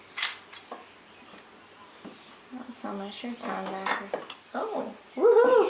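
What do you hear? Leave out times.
Metal bar clamps clinking as they are set and tightened around a wooden box.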